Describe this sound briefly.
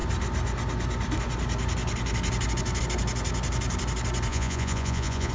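Fine 600-grit sandpaper rubbed by hand over the bite area of a hard rubber mouthpiece, a faint, steady sanding, smoothing the edge between the repair material and the original rubber. A steady low hum sits underneath.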